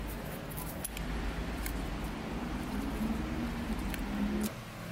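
Wooden spoon stirring strips of lemon peel and sugar in a glass bowl, with soft scraping and light scattered clicks of the spoon against the glass.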